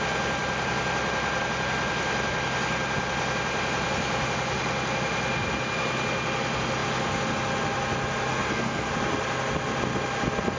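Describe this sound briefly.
Engine of a wooden longtail boat running steadily under way, a constant drone with several steady whining tones over a steady hiss.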